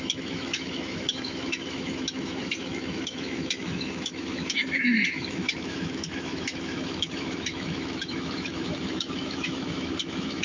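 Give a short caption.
Holland tractor's diesel engine running steadily under load, driving a bore-well water pump through a flat belt, with regular light ticks over its steady note.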